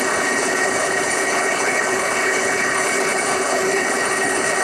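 Handheld rotary tool running steadily at high speed, its bit working the part, with a constant whine.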